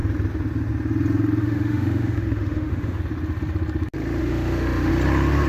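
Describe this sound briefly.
2004 Yamaha Kodiak 450 ATV's single-cylinder four-stroke engine running while riding along a dirt trail, its pitch shifting up and down a few times with the throttle.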